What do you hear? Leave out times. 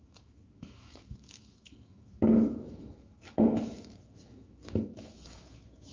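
A hand punching down and pressing soft dough in a bowl: a few dull thumps.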